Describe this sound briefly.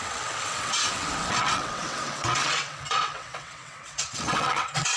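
Steel tyre levers clanking and scraping against the steel rim of a tractor wheel as the tyre bead is pried over it: irregular metallic knocks with a short ring.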